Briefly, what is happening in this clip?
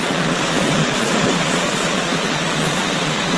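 Steady rush of flowing river water: an even hiss with no distinct events.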